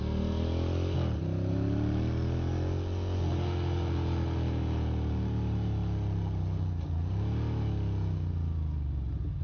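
2006 Ducati Monster 620's air-cooled V-twin engine running under way, its pitch rising and falling several times as the throttle opens and closes.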